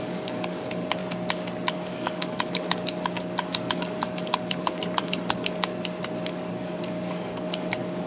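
Klutch hand-pumped hydraulic terminal crimper pumped to crimp a lug onto 2/0 battery cable: a run of sharp clicks, about three a second at their densest, stopping about five and a half seconds in. A steady hum runs underneath.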